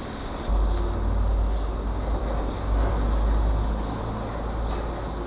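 Steady high sizzling of diced potatoes, green peas and sliced bitter gourd frying in oil in two pans, with a low hum from about a second in until near the end.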